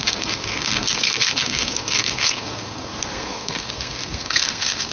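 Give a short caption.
A knife cutting through an onion held in the hand, its dry papery skin crackling and tearing in scattered sharp clicks and snaps that come in bunches.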